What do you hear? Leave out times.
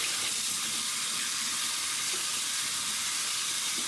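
Cold kitchen tap running steadily through a mesh sieve of wild garlic seeds and splashing into a bowl in a stainless steel sink.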